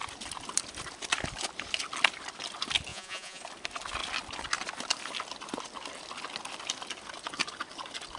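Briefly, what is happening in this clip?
Pigs crunching and chomping windfall apples.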